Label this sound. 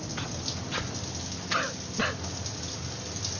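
shower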